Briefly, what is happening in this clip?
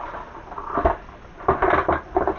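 Irregular knocks and clatter of things being handled and set down on a wooden floor close to the microphone, as a drum practice pad's cardboard box is put down in front of it.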